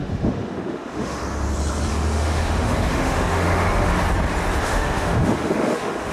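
RC-135 Rivet Joint's four turbofan jet engines on final approach, growing louder as the aircraft nears. A hiss rises from about half a second in over a steady low hum.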